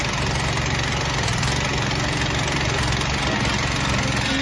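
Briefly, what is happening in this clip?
Terramite T5C backhoe's 20 hp Kohler gas engine running steadily as the backhoe is worked.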